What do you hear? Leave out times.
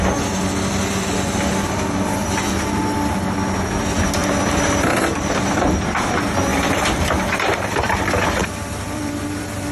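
Large excavator's diesel engine and hydraulics running steadily under load while its hydraulic demolition crusher jaws work a concrete pile.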